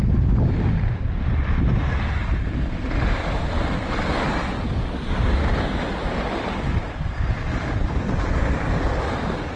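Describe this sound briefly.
Wind rushing over a GoPro's microphone while skiing downhill, mixed with the hiss of skis sliding over groomed snow.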